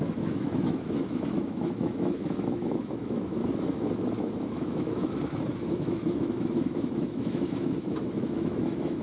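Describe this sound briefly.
Freight train tank cars rolling slowly past at close range: a steady rumble of steel wheels on the rails.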